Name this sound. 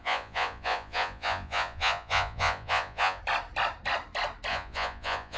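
fire alarm horn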